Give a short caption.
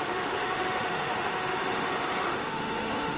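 Kubota DC-105X combine harvester's diesel engine running steadily while it unloads threshed rice through its unloading auger.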